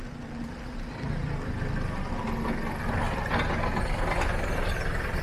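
Engine of a lifted older Toyota Hilux 4x4 pickup running at low speed as it creeps past on mud-terrain tyres: a steady low rumble that grows louder about half a second in.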